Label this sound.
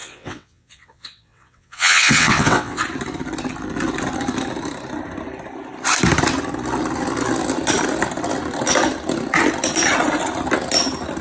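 spinning top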